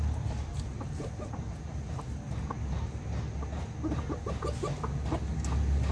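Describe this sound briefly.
Chickens clucking as they feed.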